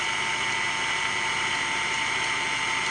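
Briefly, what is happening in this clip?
Braun food processor motor running steadily with an even, unchanging whine as its blade grinds garlic and ginger with oil into paste.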